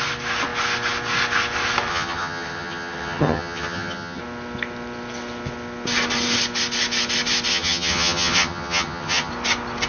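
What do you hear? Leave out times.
Cloth rag wet with alcohol rubbed briskly over the old shellac finish of an antique wooden chair, in runs of quick back-and-forth strokes with pauses between. The alcohol is dissolving and reviving a finish clouded by water damage.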